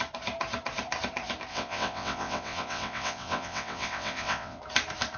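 A deck of tarot cards being shuffled by hand: a rapid, continuous run of light card clicks.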